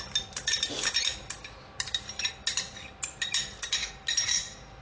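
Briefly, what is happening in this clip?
A spatula scrapes briefly through thick frying masala paste in a non-stick pan.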